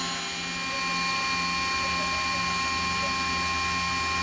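Mazak FJV-250 vertical machining center's spindle turning a 20 mm grinding tool at 4000 rpm as it grinds a quartz plate at 0.2 mm depth of cut: several steady tones over an even grinding hiss.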